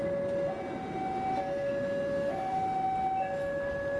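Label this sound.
level crossing alarm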